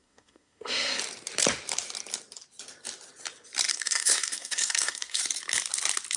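Foil wrapper of a Panini Prizm football card pack being torn open and crinkled by hand, with a sharp crackle about one and a half seconds in and continuous crinkling through the second half.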